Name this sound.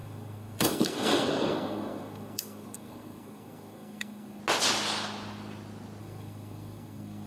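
revolver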